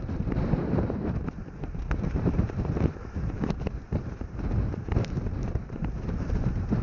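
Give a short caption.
Typhoon-driven surf crashing against rocky sea cliffs, with strong gusting wind buffeting the microphone: a dense low rumble broken by frequent sharp cracks.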